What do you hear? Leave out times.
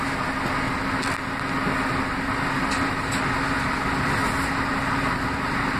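Orion VII CNG city bus idling while stopped, heard from inside the passenger cabin: a steady engine rumble with a constant low drone.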